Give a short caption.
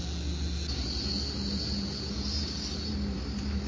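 Concrete boom pump running steadily while wet concrete is pumped out through its hose onto a slab.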